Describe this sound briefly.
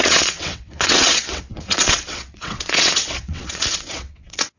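Slime being handled.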